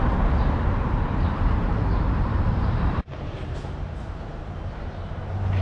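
City street ambience: a steady rush of traffic noise. About two and a half seconds in it cuts abruptly to a quieter street with a low hum.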